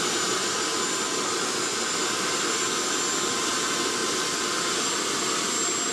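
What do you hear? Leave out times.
Homemade turbojet engine (DIY gas turbine) spooling up just after light-off.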